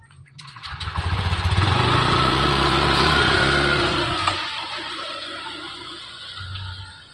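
A motor scooter's engine revving as it pulls away, loudest a second or two in, then fading as the scooter rides off into the distance.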